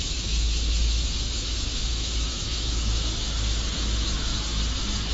民富路一段, Yangmei Dist. - Next to the pool
Cicada cry, Bird call, train runs through, Traffic sound, Next to the pool
Taoyuan City, Taiwan, August 2017